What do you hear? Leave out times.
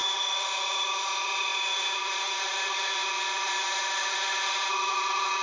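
Scroll saw running with a spiral carbon-steel blade, cutting a curve in a thin wooden panel: a steady machine hum at one even pitch with a hiss of cutting over it.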